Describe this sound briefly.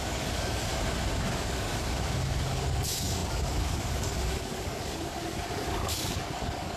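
Pneumatic piston paste filling machine cycling.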